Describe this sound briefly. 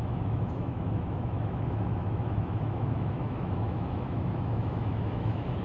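Steady road and tyre noise with a low engine hum inside a car cruising at highway speed.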